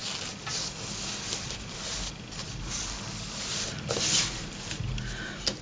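Card stock being slid and rubbed on a craft mat as a layered card front is positioned on a card base: soft rustles and scrapes, with a light tap about four seconds in and another near the end.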